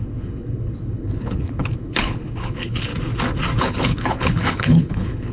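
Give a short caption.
Fillet knife cutting along the backbone of a mangrove snapper: short, irregular scraping strokes as the blade runs over the bones.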